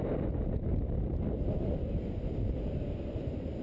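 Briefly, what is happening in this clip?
Wind buffeting a camera microphone on a paraglider in flight.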